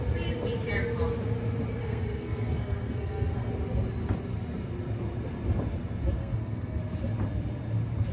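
Kyoto Municipal Subway 10 series train with armature chopper control running on the rails: a steady low rumble with a few short rail clicks and a faint motor-control tone that drifts slowly down in pitch early on.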